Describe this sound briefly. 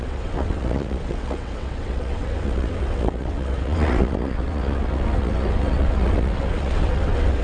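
Yamaha DY45 boat under way: its engine runs with a steady low drone while water rushes along the hull and wind buffets the microphone.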